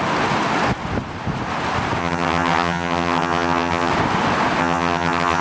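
Torrential rain pouring onto a paved street and parked cars, a loud steady hiss, with a gusty low rumble of strong wind underneath.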